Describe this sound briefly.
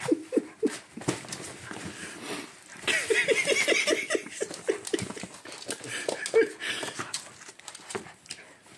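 Two dogs play-wrestling.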